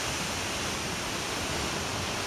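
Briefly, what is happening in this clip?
Tännforsen waterfall: a loud, steady rush of falling water and churning whitewater rapids.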